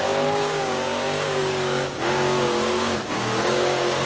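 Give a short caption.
Rock bouncer's engine revving hard and unevenly as it climbs, its pitch rising and falling over and over as the throttle is worked. Several sharp knocks break in along the way.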